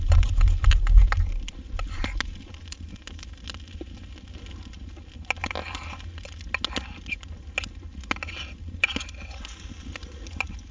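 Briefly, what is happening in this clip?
Knife and fork clicking and scraping against a steel frying pan as a steak is cut, with faint crackling.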